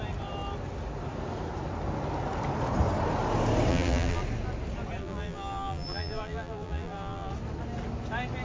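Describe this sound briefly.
City route buses pulling out and passing close one after another, engines swelling as each goes by.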